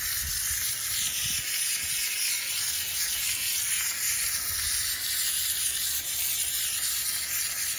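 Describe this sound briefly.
Handheld steam cleaner jetting steam from its nozzle onto a car's interior door panel: a steady, loud hiss.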